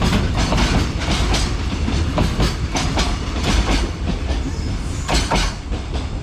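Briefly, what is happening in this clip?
Freight train wagons rolling past, wheels clattering in rapid clicks over the rail joints above a low rumble.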